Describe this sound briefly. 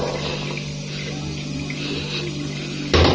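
Boiled green peas and their cooking water poured from a pan into an aluminium pot, a soft splashing and pattering onto the pumpkin leaves.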